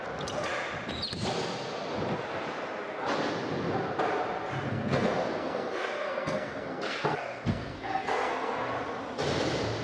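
BMX tyres rolling over plywood ramps, with repeated thuds and knocks as the bikes land and hit the wood.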